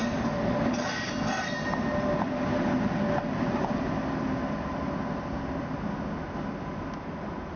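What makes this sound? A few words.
electric locomotive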